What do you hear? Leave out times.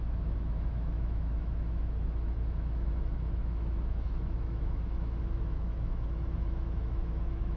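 Mercedes-Benz Atego truck's diesel engine and road noise heard inside the cab, running steadily at cruising speed.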